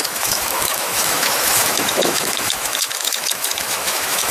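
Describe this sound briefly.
Split bamboo halves knocking and clicking against one another as they are laid on the ground by hand: a scatter of short, sharp clacks with brief rustling in between.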